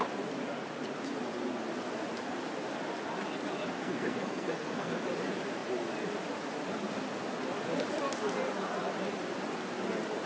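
Indoor swimming pool hall ambience: a steady, echoing wash of crowd voices mixed with the splashing of swimmers racing backstroke.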